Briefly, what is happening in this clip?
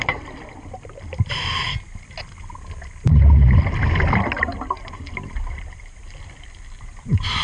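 Underwater hammering on propeller hardware.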